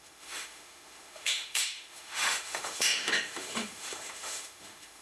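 Small steel parts clinking and being handled: three sharp metallic clicks, two close together and a third about a second later, among rummaging handling noise, as a steel core plug (freeze plug) is picked up.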